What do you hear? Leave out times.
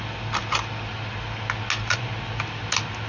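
Irregular sharp plastic clicks and taps from handling a portable CD player's battery compartment while a stick-shaped rechargeable battery is fitted and the hinged battery door is worked.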